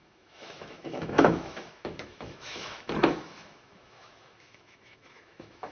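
A pair of white closet doors being pulled open: two loud bumps with a rattle, about a second in and again about two seconds later, then a small click near the end.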